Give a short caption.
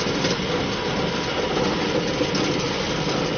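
Hay bale elevator running: a steady, continuous clatter of its chain conveyor, full of small rapid ratcheting clicks.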